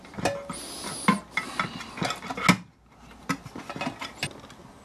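Irregular clicks, knocks and rubbing as a DC-to-DC converter and its wire leads are handled and pressed down into a compressor chassis.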